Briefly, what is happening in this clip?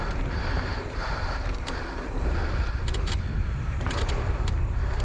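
Mountain bike rolling fast over a packed-dirt jump line: knobby tyres on dirt, with a heavy wind rumble on the microphone and several sharp clacks and rattles from the bike over the bumps and landings.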